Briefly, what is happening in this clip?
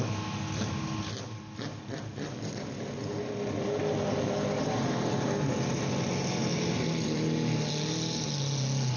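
A pack of V6 banger stock cars racing around a short oval. Their engines run hard together, pitch rising and falling as the cars lap and pass, starting a moment in.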